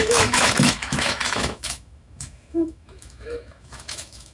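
Wooden toy trains and pieces clattering as they are handled: a dense run of clicks and knocks for about two seconds, then a few scattered knocks near the end.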